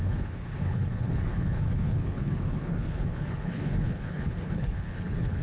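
Wind and road noise rushing in through the open window of a moving car: a steady low rumble of air and tyres.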